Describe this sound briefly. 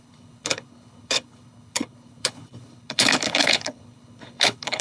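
Plastic and metal-capped makeup tubes, pots and wands being set down one after another on a hard desk: irregular clicks and clattering knocks, several coming in quick clusters.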